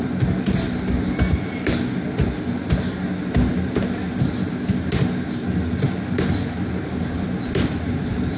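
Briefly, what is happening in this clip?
Typing on a computer keyboard: irregular key clicks.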